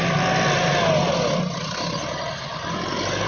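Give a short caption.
Diesel farm tractor engines running and changing speed while a front-loader tractor works soil.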